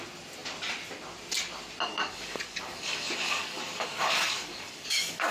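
Kitchen handling sounds: a few sharp clinks of utensils and dishes over a low rustle, with a clustered pair about one and a half seconds in and more near the end.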